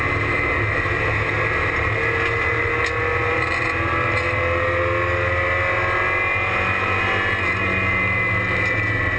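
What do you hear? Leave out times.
Porsche 944 race car's four-cylinder engine at full race pace, heard from inside the stripped cabin, its pitch rising and falling as the driver accelerates and lifts through the corners.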